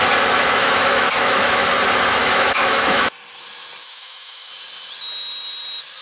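A hammer striking a center punch on steel, two sharp taps about a second and a half apart, marking the spot to drill. Then a cordless drill runs with a thin, high motor whine that shifts in pitch a couple of times.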